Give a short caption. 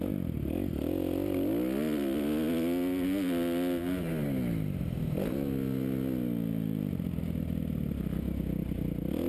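Kawasaki KX250F single-cylinder four-stroke dirt bike engine revving up and down over and over, rising on the throttle and dropping off as the rider shifts and rolls off around a motocross track.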